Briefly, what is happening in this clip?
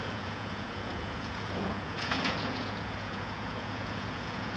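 Caterpillar 374F excavator's diesel engine running steadily under load, with repeated crunches and crashes of breaking concrete and falling demolition rubble.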